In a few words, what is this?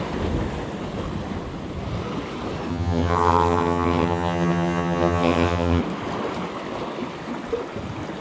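waves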